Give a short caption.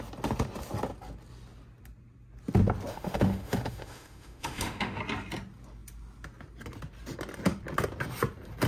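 Hands handling cardboard-and-plastic toy packaging: a series of taps, clicks and crinkles with short pauses.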